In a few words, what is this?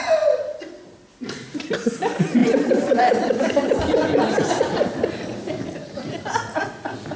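audience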